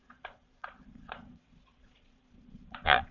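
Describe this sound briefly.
Young kittens mewing in short, separate cries.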